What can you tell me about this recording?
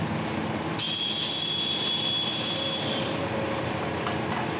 Sound effects > Vehicles
VEHCnst Street Construction Cement Mixer Truck Loud Whistle Usi Pro AB JackChildress RambleRecordings 002
This is the sound of a loud whistle from a cement mixer while it was pouring cement for a street repair. This was recorded in downtown Kansas City, Missouri in early September around 13:00h. This was recorded on a Sony PCM A-10. My mics are a pair of Uši Pros, mounted on a stereo bar in an AB configuration on a small tripod. The mics were placed in an open window facing the street where some road construction was happening. The audio was lightly processed in Logic Pro, The weather was in the low 20s celsius, dry, and clear.